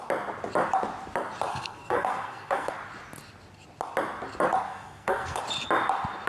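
Table tennis ball clicking repeatedly off bats and the table, about two sharp hits a second with a short echo of the hall after each.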